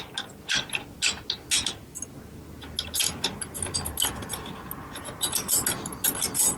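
Light, sharp metallic clicks of tweezers and small steel parts knocking together while the air rifle's spring assembly is put back together. There are about three clicks a second at first, then a few single ticks, and a quicker cluster near the end.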